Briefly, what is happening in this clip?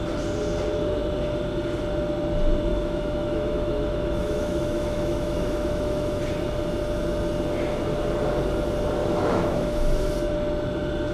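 Steady machine hum, like a fan or blower running, holding one even tone, with a few faint clicks or knocks now and then.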